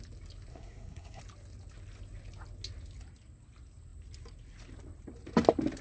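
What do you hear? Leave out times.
Wet squelches and slaps of soft mud as small fish are picked out of it by hand and dropped into a plastic crate.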